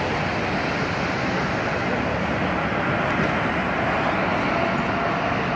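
Steady city background noise, mostly the continuous rumble of distant traffic, with no distinct events; a faint steady hum comes in during the second half.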